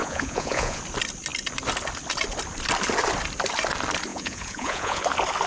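Shallow creek water splashing and sloshing as a hooked smallmouth bass is played close in, with many short, sharp splashes.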